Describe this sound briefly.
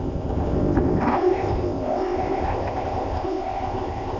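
1969 Dodge Charger's engine heard from inside the cabin, pulling at steady revs.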